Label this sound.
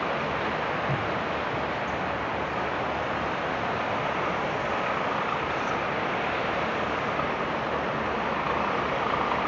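ambient noise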